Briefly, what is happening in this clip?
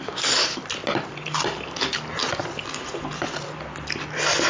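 Close-up eating sounds of noodles being eaten with chopsticks.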